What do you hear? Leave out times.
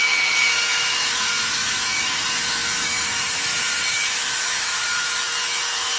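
Corded electric cutting tool cutting into a hedge: its motor switches on and runs with a steady, high-pitched whine.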